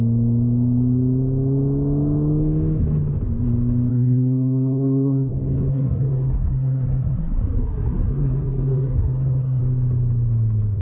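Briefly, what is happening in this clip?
Ford Fiesta ST180's turbocharged 1.6-litre four-cylinder engine, breathing through a 3-inch aftermarket exhaust and induction kit, heard from inside the cabin under hard driving.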